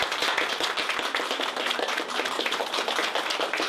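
A crowd applauding: many people clapping densely at an even level.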